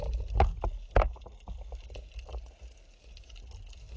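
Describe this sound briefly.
Sea water sloshing and bubbling around a camera mounted on a speargun at the surface, with a steady low rumble and scattered sharp knocks.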